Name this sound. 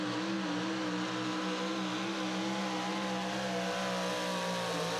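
truck engine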